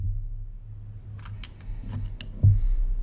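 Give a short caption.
Irregular small metallic clicks and taps from a steel punch being worked against the lower ball bearing inside an outboard's lower crankshaft end cap, driving the bearing out.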